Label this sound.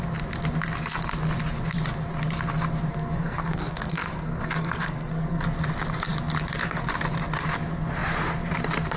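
paper wrapper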